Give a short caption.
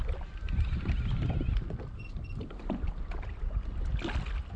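Wind buffeting the microphone and sea water slapping against a fishing kayak's hull, with scattered small knocks and clicks.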